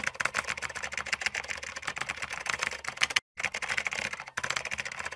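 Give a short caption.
Fast, continuous typing on a laptop's chiclet keyboard.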